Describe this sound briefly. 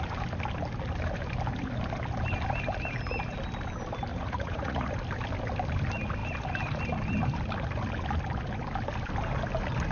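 Steady trickling noise like running water.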